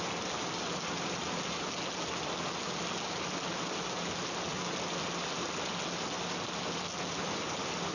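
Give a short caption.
Steady rain falling, an even, unbroken wash of noise with fine scattered drop ticks, and a faint steady low tone underneath.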